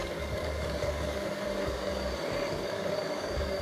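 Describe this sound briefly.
Immersion (stick) blender running steadily in a tall beaker, whirring with a held tone as olive oil is streamed in to emulsify a pomegranate vinaigrette.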